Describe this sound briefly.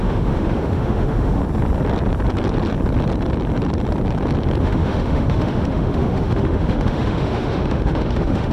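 Wind rushing over the microphone from a moving vehicle, with the vehicle's road noise underneath; a steady, dense rushing with no breaks.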